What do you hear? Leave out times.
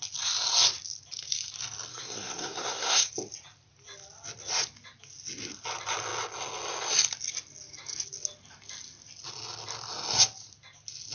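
Black abrasive paper rasping against a metal watch case ring in repeated back-and-forth strokes.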